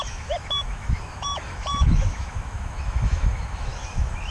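XP Deus II metal detector giving short beeps of one steady pitch, about four of them in the first two seconds, as its coil is swept over metal targets, over a low background rumble.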